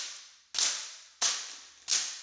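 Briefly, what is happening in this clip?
A cardboard Lego set box being torn open, with tearing, rustling and crinkling of cardboard and packaging.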